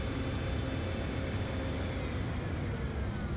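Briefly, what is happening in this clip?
A 2011 GM/Chevrolet 6.0-litre gasoline V8 running.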